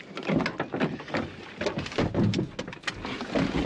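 A pickup truck's door being unlatched and opened, followed by a series of knocks and thuds as someone climbs into the cab.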